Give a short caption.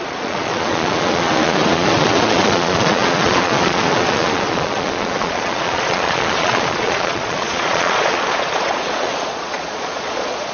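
Ocean surf washing onto a beach.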